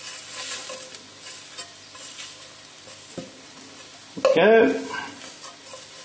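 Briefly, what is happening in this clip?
Fork crushing soft boiled new potatoes against the side of a non-stick saucepan: soft squashing and light scraping of metal on the pan, with steady sizzling underneath.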